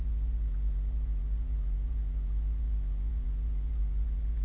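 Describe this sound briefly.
Steady low electrical mains hum with a stack of evenly spaced overtones above it.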